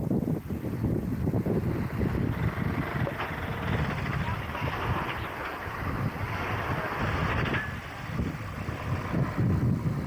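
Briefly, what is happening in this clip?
Engine of a 4x4 Chevy Blazer running while the truck sits stuck in deep mud and is winched out, with heavy wind noise on the microphone.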